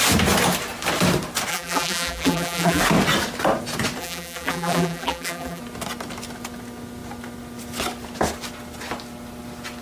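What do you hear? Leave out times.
Cardboard packaging being cut with a box cutter and pulled off: scattered rustles, scrapes and knocks.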